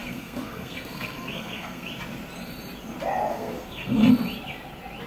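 Small birds chirping over and over over a quiet savanna background, with a short low animal grunt about four seconds in.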